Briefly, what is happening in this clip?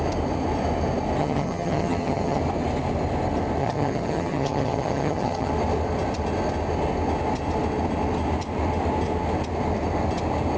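Diesel-electric locomotives rolling slowly past at close range, their diesel engines running steadily, with the faint clatter of wheels on rail.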